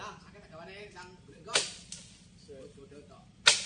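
Two sharp cracks about two seconds apart, the second one louder, amid faint talk during tree-felling work.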